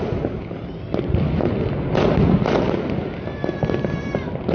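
Fireworks going off: an irregular series of sharp bangs, about ten in all and some in quick clusters, with crackling in between.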